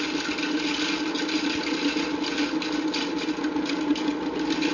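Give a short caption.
Electric dry mill grinder running under load while milling dried corn kernels.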